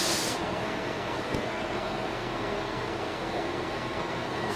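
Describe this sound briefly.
Paint spray gun hissing in trigger pulls as paint is sprayed onto a cabinet door.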